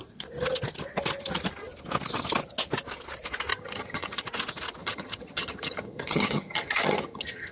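Small metal screws clicking and ticking as they are turned out by hand from the car's front bumper mountings. The ticks are irregular, with a louder click about seven seconds in.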